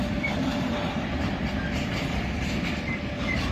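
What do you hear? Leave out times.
Freight train of tank wagons rolling past, hauled by an electric locomotive, with wheels clicking over the rail joints.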